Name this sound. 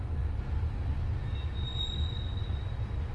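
freight train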